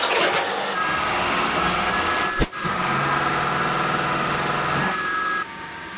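Machine-shop cutting of aluminium stock: a bandsaw cut ends with a short clatter as the offcut drops, then a milling machine's spindle runs with a steady whine as the cutter works the block, with one sharp knock partway through. The running sound drops to a quieter level near the end.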